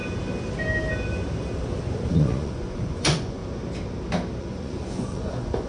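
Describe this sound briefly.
Steady low hum of a Kintetsu Ise-Shima Liner limited-express train standing at a platform, heard inside its driver's cab.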